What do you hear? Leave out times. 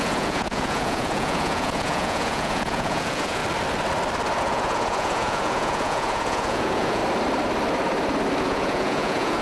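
Self-Defense Force helicopter running at close range: a steady, loud din of rotor and engine noise that does not let up.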